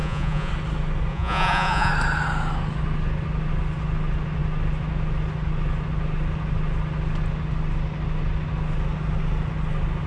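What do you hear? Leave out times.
Truck engine running steadily as heard inside the cab.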